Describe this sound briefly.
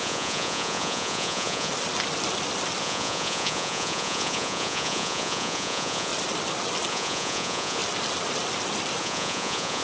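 Steady rain falling on foliage: an even hiss with scattered fine drop ticks.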